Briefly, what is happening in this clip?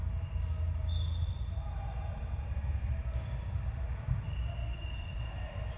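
Sports-hall noise during an indoor volleyball rally: a steady low rumble.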